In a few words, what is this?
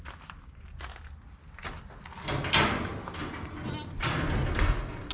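goat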